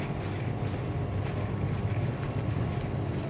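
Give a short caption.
Steady low hum and hiss of background noise, with faint soft rustles from a disposable plastic glove as hands shape a mashed potato and chicken mixture into patties.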